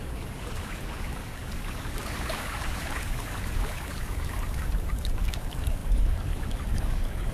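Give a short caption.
Calm sea waves washing onto a beach, swelling and receding, with a steady low rumble underneath.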